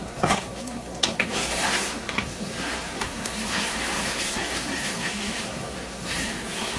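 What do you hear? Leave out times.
Beaten eggs sizzling in a hot stainless-steel frying pan while a wooden spatula stirs and scrapes them into scrambled eggs.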